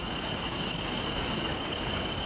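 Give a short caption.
Steady chorus of field insects, crickets among them, trilling continuously at two high pitches with no break.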